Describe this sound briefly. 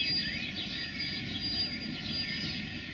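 Small birds chirping busily and continuously, over a faint low rumble from a freight train moving away in the distance.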